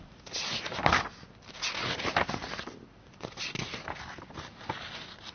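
Paper sheets rustling and crinkling in several short irregular bursts as handwritten note pages are handled and turned.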